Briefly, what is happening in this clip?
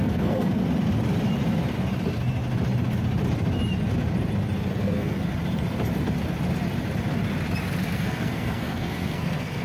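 Motor vehicle driving on the road.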